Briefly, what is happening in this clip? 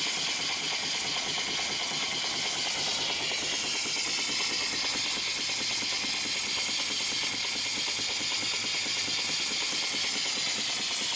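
Small vertical single-cylinder steam engine running fast, its exhaust pipe blowing out steam in rapid, even chuffs over a steady hiss.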